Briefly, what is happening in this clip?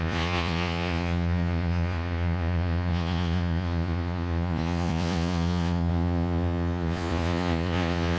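Steady background noise of distant engines and road traffic.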